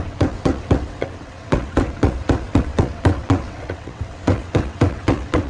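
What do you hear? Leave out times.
Mallet striking the handle of a screwdriver set against the plastic lock ring of a Jeep Wrangler TJ's fuel pump module, knocking the ring round to free the pump.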